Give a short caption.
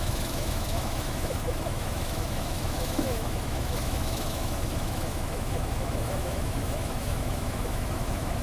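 A bus engine idling steadily, a low, even rumble, with indistinct voices of people around it.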